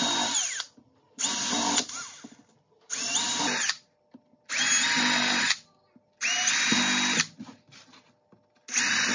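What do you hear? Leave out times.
Cordless drill with a countersink bit boring and countersinking screw holes in 12 mm plywood.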